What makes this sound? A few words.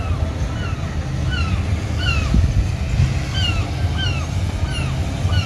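gull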